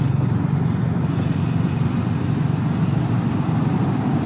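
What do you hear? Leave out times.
A steady low engine rumble, like a motor running at an even idle, with no change in pitch, and a few faint clicks over it.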